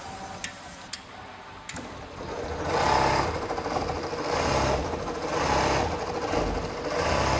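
Richpeace CNC sewing machine stitching Velcro onto fabric. A few clicks at first, then it sews at full speed from about two and a half seconds in, the sound swelling and easing about four times.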